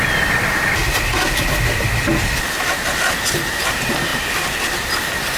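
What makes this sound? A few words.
fabric handling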